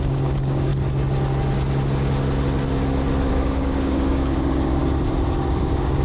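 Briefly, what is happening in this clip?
Car engine with a loud aftermarket exhaust running steadily at a low, even pitch, drifting slightly up and down in pitch a couple of times.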